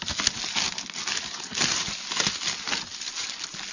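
Plastic shrink-wrap being peeled off a cardboard box and crumpled in the hands: a dense run of irregular crinkles and crackles.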